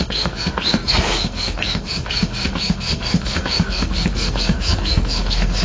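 Hand air pump inflating a vinyl gym ball: rapid, even pumping strokes about four a second, each with a short high squeak of air.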